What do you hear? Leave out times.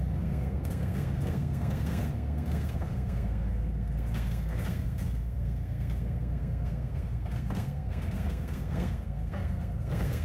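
Double-decker bus in motion, heard from the upper deck: a steady low drone of engine and road noise whose pitch rises and falls as the bus pulls away and slows, with occasional sharp knocks and rattles.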